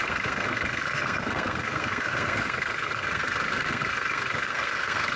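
New Holland TS6.120 tractor's turbocharged diesel engine running steadily, heard close up with the hood open.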